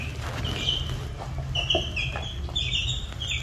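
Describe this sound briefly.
Chicks and ducklings peeping: a near-continuous chorus of short, high peeps, with a few scattered light taps.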